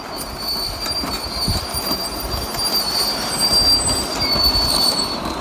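Garden-railway model train, an Emily locomotive pulling two coaches, running along the track with a steady rolling rumble and a thin high whine from its wheels and motor. It gets louder as it comes toward the microphone, and the high whine fades near the end.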